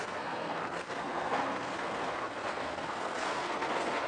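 Double-stack intermodal freight train rolling past at close range: a steady rush of wheels on rail, with a few sharp clicks as wheels cross the rail joints.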